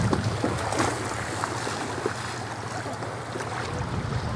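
Small waves lapping and splashing in shallow bay water at the shoreline, with wind rumbling on the microphone.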